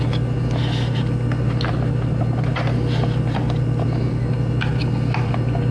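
Light clicks and taps of a hand handling the plastic shell and gimbal of a DJI Phantom quadcopter, a few scattered through the last half, over a faint steady low hum.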